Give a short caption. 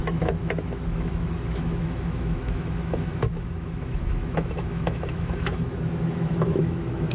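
Scattered clicks and knocks of an autopilot control unit being handled and screwed to a wooden bulkhead, over a steady low hum.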